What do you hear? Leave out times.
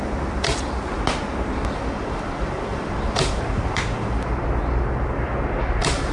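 Rapid shooting with a 30-pound Drake Mongolian bow.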